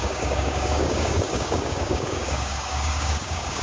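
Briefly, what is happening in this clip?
A boat's engine running steadily under way, a low hum, with the rush of water and wind over it.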